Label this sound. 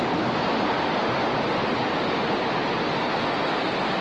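train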